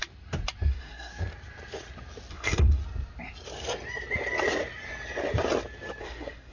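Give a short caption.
Irregular knocks and clunks.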